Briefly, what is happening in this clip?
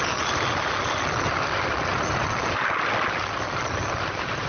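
Wind rushing over the microphone of a moving vehicle, with road noise underneath, surging in gusts a few times.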